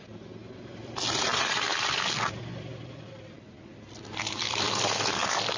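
Car tyre rolling over and crushing things on concrete: a crumpling, crunching burst about a second in that lasts a little over a second, then a longer crunching run from about four seconds in. A steady low hum sits under it throughout.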